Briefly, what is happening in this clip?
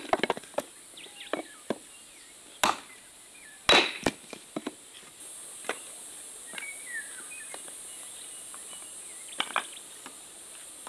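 Hatchet splitting firewood on a wooden chopping stump: a handful of sharp, loud chops of the blade into the wood, irregularly spaced, with lighter knocks of wood between. A steady high insect drone runs underneath.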